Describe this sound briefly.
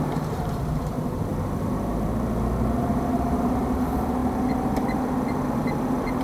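Car engine and tyre noise heard from inside the cabin, growing louder as the car picks up speed.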